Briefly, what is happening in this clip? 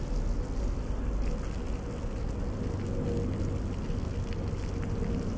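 Steady low street-traffic rumble, with a hum that slowly drops in pitch throughout.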